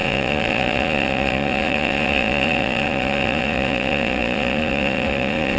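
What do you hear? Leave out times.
Motorcycle engine running at a steady cruising speed.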